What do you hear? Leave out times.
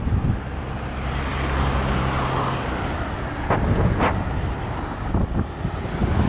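Wind rushing over a cyclist's camera microphone as a flatbed tipper van overtakes close alongside.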